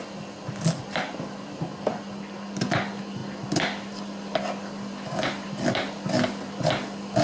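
Kitchen knife slicing an onion on a wooden cutting board: irregular sharp taps of the blade striking the board, about one or two a second.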